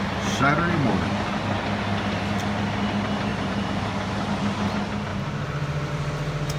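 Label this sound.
heavy equipment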